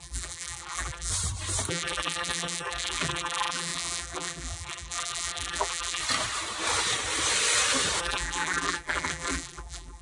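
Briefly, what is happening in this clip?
Paper rustling and rubbing as the pages of a Seawhite concertina sketchbook are handled, turned and pulled open, with a few soft taps and clicks.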